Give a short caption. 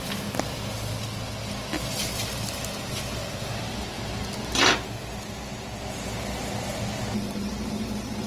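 Eel fillets sizzling and spitting on a wire grill over charcoal. A few light clicks from steel tongs handling the fish are heard.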